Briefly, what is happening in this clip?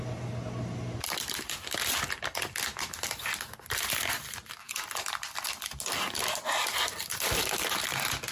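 Foil-lined plastic ice cream bar wrapper crinkling and rustling as it is handled and torn open.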